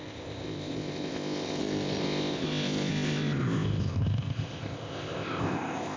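Motorcycle engine running, then revving up and growing louder about three seconds in, with rising wind and road hiss, before easing off near the end.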